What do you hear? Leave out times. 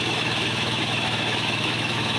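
A corn sheller driven by a single-cylinder Kubota diesel engine, running steadily under load as ears of corn are fed through. The engine's steady beat sits under a dense, even threshing noise.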